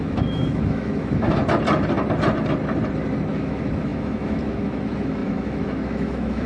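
Heavy diesel engines of the stuck bus and the Komatsu hydraulic excavator pulling it running steadily under load, with a cluster of sharp knocks about one and a half seconds in.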